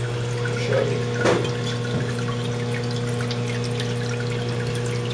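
Water splashing and trickling steadily as a submersible pump's outlet pours into a hydroponic flood-and-drain table, with a steady low hum underneath.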